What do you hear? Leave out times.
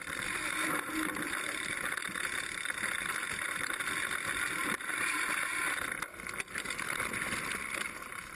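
Mountain bike descending a dirt trail, picked up by a seatpost-mounted GoPro Hero2: a steady rush of tyre and wind noise, with the bike rattling over the rough ground.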